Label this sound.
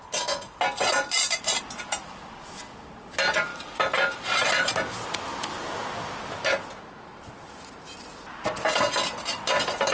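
angle grinder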